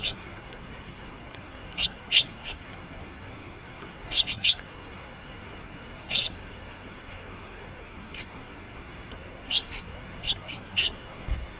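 Eurasian tree sparrows giving short, high chirps, faint, often two or three in quick succession, with a cluster every second or two.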